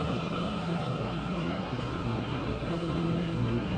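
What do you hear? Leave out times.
Washington Metro 6000-series subway train standing at an underground platform with its doors open, its onboard equipment running with a steady hum and several held tones.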